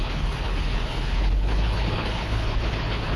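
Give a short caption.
Steady low road rumble and wind noise inside a moving car driving slowly along a street.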